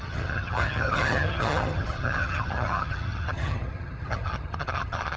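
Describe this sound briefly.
Double-stack intermodal freight train's well cars rolling past, wheels running on the rails with a steady low rumble and a wavering squeal coming and going.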